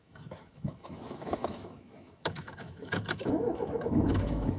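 Car keys jangling and clicking at the ignition, then a vehicle engine starting about two seconds in and running with a steady low hum.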